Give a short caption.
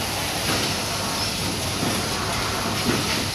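Carton erecting, folding and sealing line running.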